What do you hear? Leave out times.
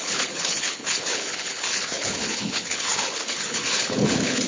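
Hand-held sparklers burning with a dense, high-pitched fizzing crackle.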